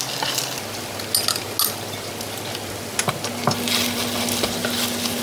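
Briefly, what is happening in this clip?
Egg frying with a light sizzle in a rectangular omelette pan while a spatula taps and scrapes against the pan as the rolled omelette is turned and shaped, in short sharp clicks.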